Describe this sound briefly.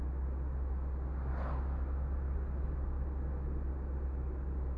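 Steady low drone of a car's engine and tyres heard from inside the cabin while driving on an asphalt road.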